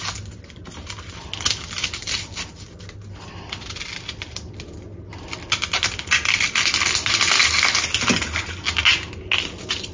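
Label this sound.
knife chopping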